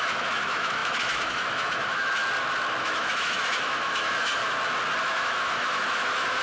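Rally car engine running hard at speed, heard loud and steady from inside the cabin along with road noise.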